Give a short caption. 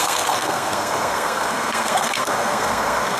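A hooked crucian carp splashing at the water surface as it is played on the rod, with a few sharp clicks scattered through.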